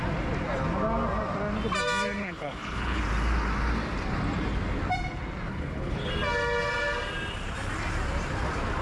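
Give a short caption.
Busy bus-stand street ambience: crowd chatter and the low running of vehicle engines, broken by about four short vehicle-horn toots spread through the stretch.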